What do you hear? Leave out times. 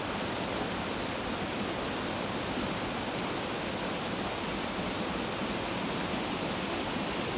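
Waterfall pouring over rocks close by: a steady rush of falling water.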